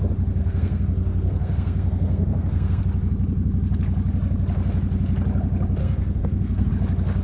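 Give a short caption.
Can-Am ATV engine running steadily as the quad rides through shallow muddy water, with a steady low hum and a faint whine above it throughout.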